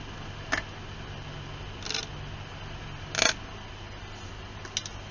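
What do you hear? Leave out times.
Handling noise: a handful of short scrapes and clicks as a plastic magnetic-viewing film is moved about against a motor's magnet rotor and housing.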